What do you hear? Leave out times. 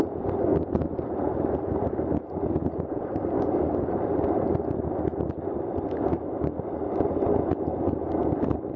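Steady rushing of a bicycle ride on a rain-soaked road: wet tyre spray and wind on the microphone.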